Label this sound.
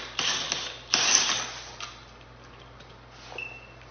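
cordless drill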